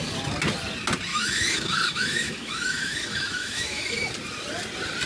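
Kyosho Mini-Z RC cars' small electric motors whining, the pitch rising and falling with the throttle. Two sharp knocks come about half a second in and half a second later, and these are the loudest sounds.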